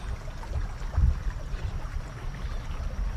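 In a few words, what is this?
wind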